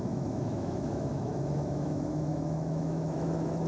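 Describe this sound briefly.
Honda Civic Si engine heard from inside the cabin at full throttle, its note slowly climbing in pitch as the car accelerates hard down a straight, over steady wind and road noise.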